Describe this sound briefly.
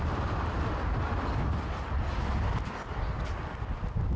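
Wind buffeting the microphone with a heavy rumble, over cars driving past on a city street.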